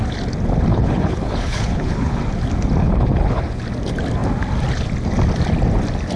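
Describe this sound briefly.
Wind buffeting the microphone over water sloshing and splashing around a kayak.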